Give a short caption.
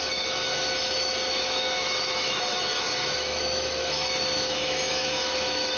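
Table saw running and ripping a large plywood panel.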